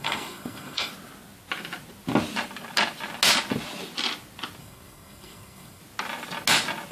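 Small plastic Playmobil cover pieces pressed by hand onto the top of a fire-station gate frame: a few sharp plastic clicks as they snap on, the loudest about three and a half seconds in, with soft handling rustles between.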